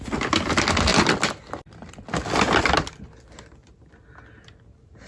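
Brown paper takeout bag rustling and crinkling as it is handled and set down on a bathroom scale, in two bursts: one about two seconds long, then a shorter one.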